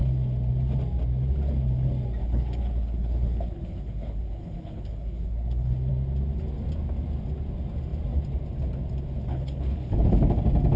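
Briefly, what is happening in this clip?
Engine of a 1960 Willys Station Wagon heard from inside the cab, running at low speed as the wagon drives over slickrock, its drone rising and falling with the throttle.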